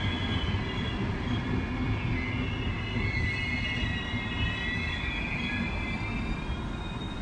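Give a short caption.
Locomotive-hauled intercity train moving past the platform: a steady rumble of the coaches on the rails.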